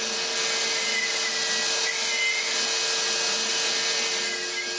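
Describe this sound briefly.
CNC machine milling hardwood: a palm router spinning a small two-flute carbide bit runs steadily, over the rush of a dust-collection vacuum and a wavering whine from the machine's stepper motors as the gantry moves.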